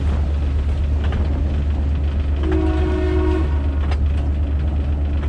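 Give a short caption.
Diesel locomotive horn of a GMD-1 sounding a long blast, a short one and another long one.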